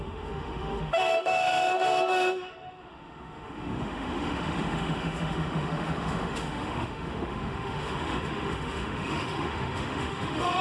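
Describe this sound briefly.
CRRC Qishuyan CDD5A1 diesel-electric locomotive approaching with its engine running louder as it nears.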